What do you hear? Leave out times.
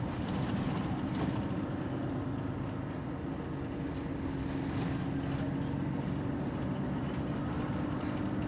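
Mercedes-Benz Citaro G C2 articulated city bus's engine running with a steady low drone.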